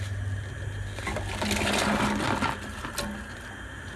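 Chunks of chopped carrot and onion tumbling into an enamelled pot of stock and ham bone: a dense clatter of pieces landing, about a second and a half long, starting about a second in.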